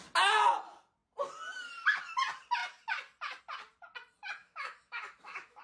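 Two people break into hard laughter in a long run of short ha-ha bursts, about three a second, right after a loud cry near the start.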